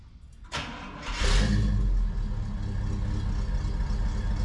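International Travelall's engine cranked over by the starter and catching after a brief crank about a second in, then settling into a steady idle through a new X-pipe and Flowmaster muffler exhaust.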